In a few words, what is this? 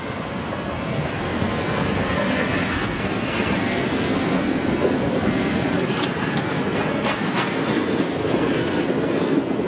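freight train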